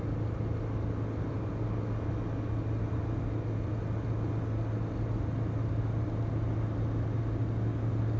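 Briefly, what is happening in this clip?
Steady car cabin noise while driving through a motorway tunnel.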